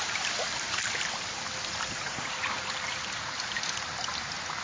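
Shallow river water flowing with a steady hiss, broken by a few small splashes as a brown trout and gloved hands move at the surface; the sharpest splash comes about a second in.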